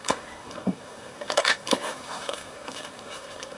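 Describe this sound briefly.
Stapler driving staples through paper and card.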